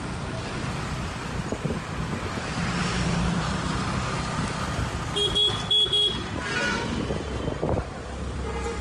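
Motor scooter running steadily through traffic, its engine and road noise filling the sound. A horn gives a few short beeps in quick succession a little past halfway.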